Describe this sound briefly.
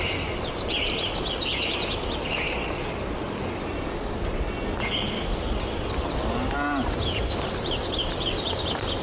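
Cattle lowing.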